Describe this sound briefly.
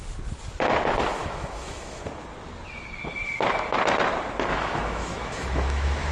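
Aerial fireworks going off in three quick volleys of sharp crackling bangs.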